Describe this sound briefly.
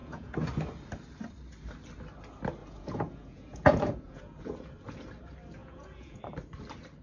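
Vegetables being dropped and placed by hand from a bowl into a foil roasting tray: irregular light knocks and rustles, with a few louder knocks.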